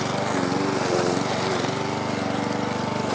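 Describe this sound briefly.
The 132 cc four-stroke petrol engine of a Parkside PBM 132 B1 walk-behind lawnmower runs while cutting through tall, dense grass, its pitch wavering as the load bogs it down.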